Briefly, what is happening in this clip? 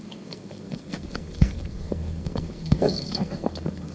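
Chihuahua gnawing and crunching on a chicken foot, with many small irregular crackling bites.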